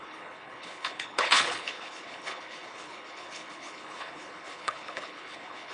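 Small metal clicks and taps of a Phillips screwdriver and tiny screws as the display's mounting screws are set into the laptop lid corners, with a sharper clack about one and a half seconds in and a few light ticks after.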